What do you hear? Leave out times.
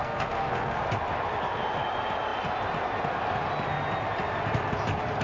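Hockey arena crowd cheering and yelling after a shootout goal.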